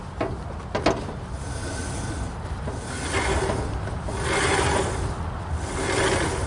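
Three rough scraping strokes, each about a second long, from a hand tool worked against the bandsaw mill's band wheel, with two sharp clicks about half a second in.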